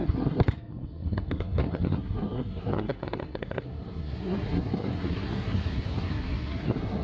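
Aerial fireworks shells bursting, with a rapid string of sharp cracks and bangs through the first three seconds or so and a faint falling whistle near the start. As the crackling dies away it gives way to a steady rushing noise.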